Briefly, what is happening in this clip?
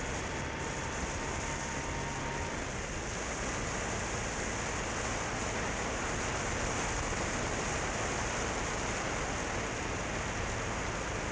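Steady rush of wind and road noise on a motorcycle-mounted action camera's microphone while riding at speed, with the motorcycle's engine faintly underneath.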